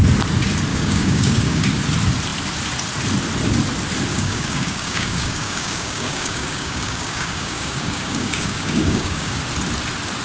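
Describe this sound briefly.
Steady rain hissing through a thunderstorm, with rolling thunder.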